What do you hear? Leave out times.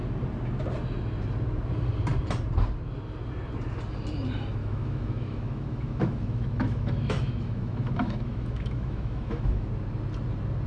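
A steady low machine drone runs throughout, with scattered knocks and clatters of food-prep work in a kitchen.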